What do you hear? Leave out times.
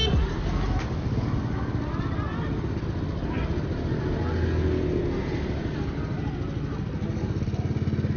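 Motor scooter engine running in street traffic, with voices in the background.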